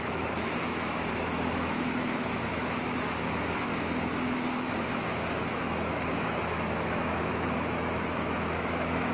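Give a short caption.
Tow boat's engine running steadily at speed, a constant hum at one pitch, over the rush of its churning wake.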